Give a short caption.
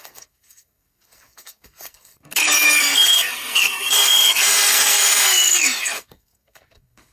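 Cordless drill boring mounting holes through an epoxy-resin skateboard deck.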